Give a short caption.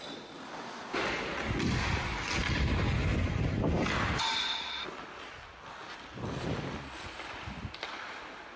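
Ice hockey drill sounds echoing in an indoor rink: a stick tapping and knocking a puck, sharp thuds of shots, and skate blades scraping the ice.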